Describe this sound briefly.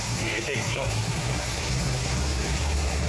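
Goods truck's diesel engine running, heard from inside the cab: a steady low drone.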